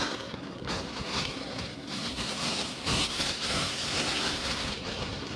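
Thin plastic bag rustling and crinkling as it is handled, an uneven crackling rustle that swells and eases.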